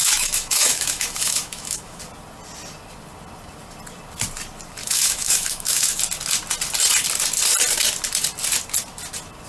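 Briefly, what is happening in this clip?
Trading card pack wrappers being torn open and crinkled, in two spells of sharp rustling.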